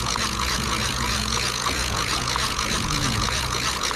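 Boat engine running steadily as a low drone, under a constant hiss of wind and water.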